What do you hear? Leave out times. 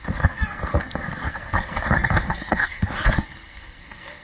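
Round raft of a river rapids ride bouncing through white-water rapids.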